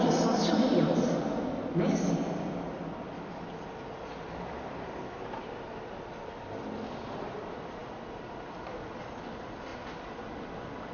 Cologne main train station, entrance hall ambience at night, few people compared to daytimes, announcements, a cleaning vehicle
(Sony PCM D50, internal mics)